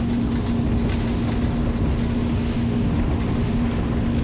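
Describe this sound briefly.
Evinrude 90 HO outboard motor running steadily with the boat under way, its steady engine hum over the rush of wind on the microphone and water along the hull.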